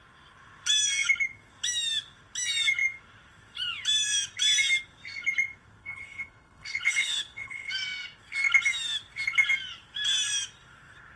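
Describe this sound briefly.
Blue jay calling.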